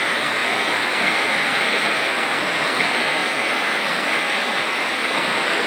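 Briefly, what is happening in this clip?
Shallow, clear river running fast over stones and pebbles, a steady rushing and splashing of water around the rocks. The river is running swift after continuous rain.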